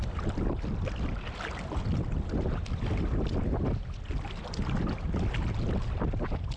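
Small sea waves sloshing and splashing against a float tube, with wind buffeting the microphone in a constant low rumble.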